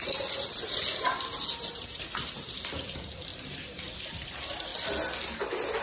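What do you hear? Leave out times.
Water jet from a garden hose spraying onto a motorcycle and a wet concrete floor: a continuous hissing splatter that swells and fades throughout.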